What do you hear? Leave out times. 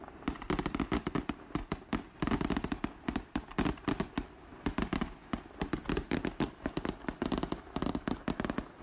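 Aerial fireworks display.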